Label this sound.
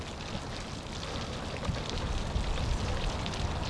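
outdoor ambience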